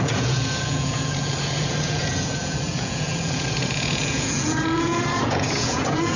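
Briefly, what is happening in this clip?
Toyota 7FBEF15 electric forklift's electric motor and hydraulics whining as the mast and forks are worked.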